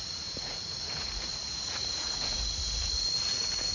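Forest insects droning steadily at a high pitch, with faint crackles from dry leaf litter underfoot.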